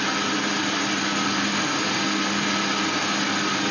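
Electric countertop blender running at a steady speed, a loud even whir with a steady motor hum, as it blends pineapple and ginger with water into juice.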